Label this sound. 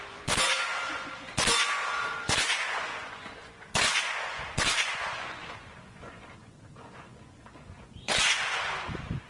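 gunshot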